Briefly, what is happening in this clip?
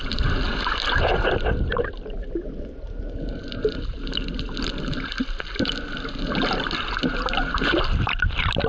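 Water rumbling and gurgling around an underwater camera while snorkeling, with several stretches of brighter splashing and hiss.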